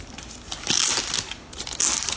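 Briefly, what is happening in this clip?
Clear plastic packaging crinkling and rustling as it is handled, with softer paper rustles as a stack of paper play-money bills is shuffled.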